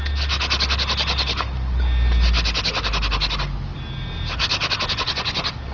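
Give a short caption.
Hand-drill friction fire: a dog fennel spindle twirled fast between the palms, its tip grinding in a dog fennel hearth board with a steady, rapid rasping rub.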